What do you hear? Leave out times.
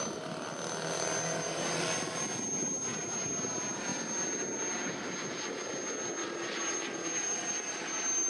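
Four-stroke boxer engine of a clipped-wing Cub RC model airplane running in flight, its drone swelling and fading a little as the plane moves across the sky. A thin high whistle runs over it, slowly rising in pitch.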